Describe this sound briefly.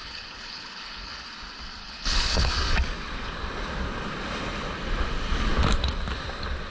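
Whitewater rapids of the Snake River at high flow, heard from a kayak in the waves, with splashing and wind buffeting the microphone.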